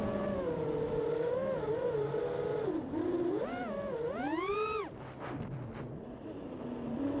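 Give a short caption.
Armattan Marmotte FPV quadcopter's brushless motors and propellers whining, the pitch rising and falling with the throttle, with brief dips where the throttle is cut.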